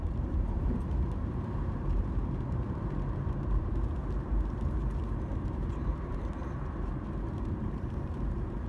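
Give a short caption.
A car's engine and road noise.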